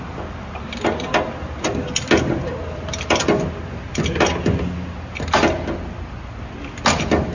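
Irregular metallic clanks and knocks, about a dozen, from hand work on a combine during an engine oil change, over a steady low hum.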